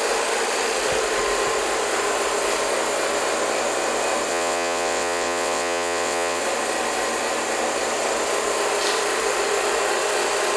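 Refrigerant recovery machine running steadily as it pulls refrigerant out of a car's A/C system into the recovery cylinder.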